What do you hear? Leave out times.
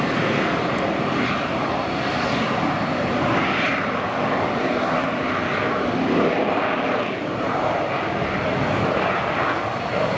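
Twin turbojets of a 1965 North American Sabreliner 40 (TP 86) whining steadily at low power.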